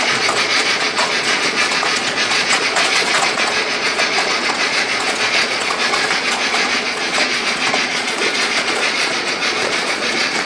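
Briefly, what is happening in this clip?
Model railway train rolling along the track.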